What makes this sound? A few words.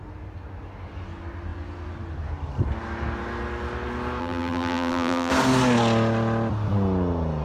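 car exhaust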